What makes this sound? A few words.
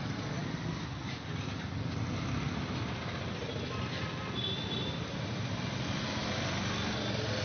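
street traffic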